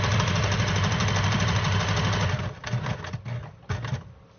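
Small electric sewing machine running fast, zigzag-stitching through paper journal pages. It stops about two and a half seconds in, and a few light clicks and knocks follow.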